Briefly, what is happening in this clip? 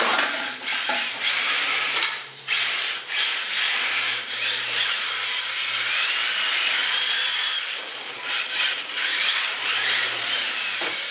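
Two Tamiya TT-01E radio-controlled drift cars, each with a 20-turn brushed electric motor, whining and rising and falling in pitch with the throttle, over a hiss of tyres sliding on the floor. A few sharp knocks are scattered through.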